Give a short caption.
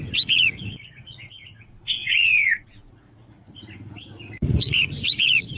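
Female red-whiskered bulbul calling.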